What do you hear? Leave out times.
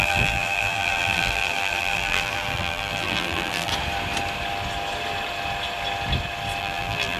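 Refrigeration vacuum pump running steadily with an even whine, pulling the air out of a heat pump's refrigerant lines. A low rumble runs underneath.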